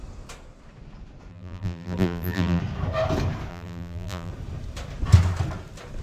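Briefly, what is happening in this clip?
Burning logs crackling and popping in a wood-burning tent stove.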